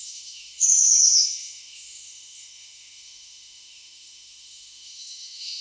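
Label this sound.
birds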